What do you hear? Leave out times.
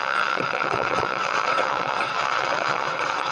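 Bicycle ridden along a damp, rough lane, heard from the handlebars: a steady rush of tyre and wind noise with many small rattles and clicks from the bike over the bumps.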